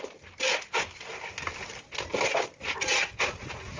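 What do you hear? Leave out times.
Steel shovel scraping into a pile of broken concrete rubble and tipping it into a steel wheelbarrow, the chunks clattering and clanking against the metal tray.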